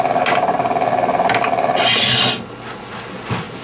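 Steel gramophone needle in an electric pick-up riding on a spinning vinyl stroboscope disc, a steady rasping surface hiss. A short louder scrape comes about one and a half seconds in as the pick-up is lifted off the disc, and the sound stops.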